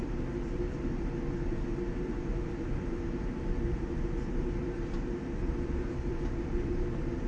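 Cabin noise inside a Boeing 787-9 taxiing: a steady low rumble with a steady hum over it.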